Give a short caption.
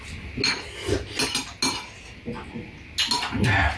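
Spoons and chopsticks clinking and scraping against bowls of soft tofu stew during a meal.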